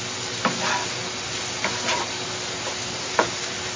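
Beef mince with peppers and tomato sauce sizzling in a frying pan as a wooden spatula stirs it, with a few sharp knocks of the spatula against the pan, the loudest near the end.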